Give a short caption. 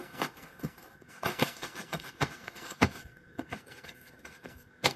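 Plastic food packaging being crinkled and torn open.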